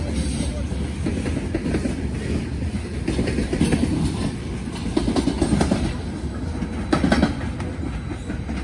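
Freight cars of a passing grain train rolling by, with a steady rumble and irregular clanking of wheels over the rail joints.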